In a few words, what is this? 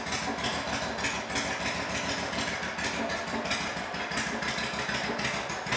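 motorcycle engine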